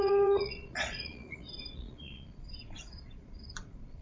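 Small birds chirping in many short, high calls, repeated throughout. A loud, steady held tone sounds for about the first half second, then stops.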